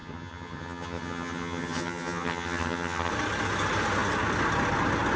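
Semi truck engine running steadily, growing louder.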